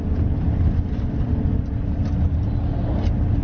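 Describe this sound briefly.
Steady low rumble of a coach bus driving along the road, heard from inside the passenger cabin, with a constant hum running under it and a few faint clicks and rattles.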